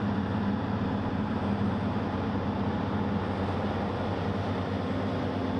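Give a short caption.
CAT Challenger tractor's diesel engine running steadily under load while pulling a scraper pan.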